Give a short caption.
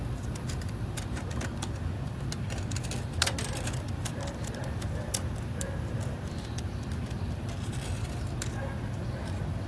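Scattered light clicks and taps from a pen and cardboard being handled against the rusty sheet-metal trunk gutter while the hole is traced, over a steady low background rumble.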